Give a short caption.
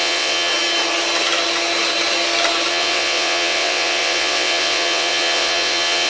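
Handheld electric mixer frothing warm milk in a narrow stainless-steel jug, standing in for an espresso machine's steam wand. After a few light knocks.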